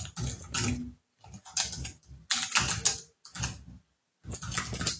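Computer keyboard typing in short bursts of keystrokes with brief pauses between them.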